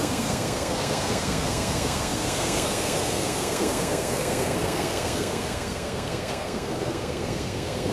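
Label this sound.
ocean surf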